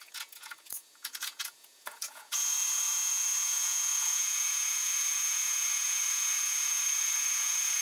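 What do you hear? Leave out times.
Metal lathe running with a steady high whine.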